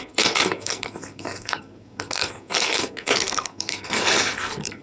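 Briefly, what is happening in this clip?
Clear plastic piping bag crinkling and tearing as it is peeled off orange slime.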